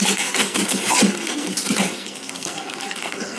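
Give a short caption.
Knife blade cutting along plastic packing tape on a cardboard box.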